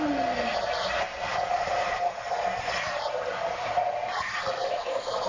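Handheld hair dryer running steadily, a rush of blown air with a steady hum in it.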